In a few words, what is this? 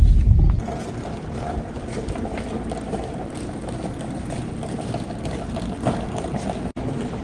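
car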